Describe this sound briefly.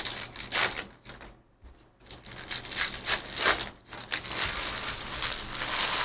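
Foil trading-card pack wrappers being torn open and crinkled by hand, in repeated short bursts of rustling, with cards slid and flicked against each other in between.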